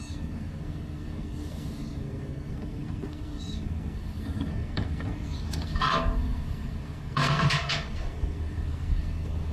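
A steady low engine-like hum runs throughout, with a few faint high chirps. About six seconds in comes a brief ringing metallic tap as a tall brass vase is handled, and a louder short sound follows a second and a half later.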